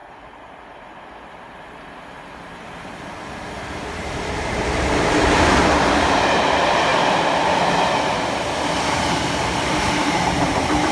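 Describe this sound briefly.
Class 47 diesel-electric locomotive hauling a Class 442 electric multiple unit, with a Class 57 diesel locomotive on the rear, running through at speed.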